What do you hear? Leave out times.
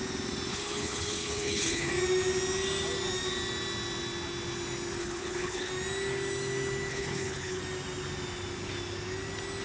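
Small electric motors spinning the propeller fans of a homemade RC air boat, giving a steady whine that wavers up and down in pitch as the throttle changes, over a low rushing noise.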